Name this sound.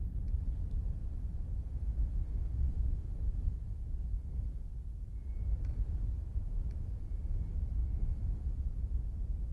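wind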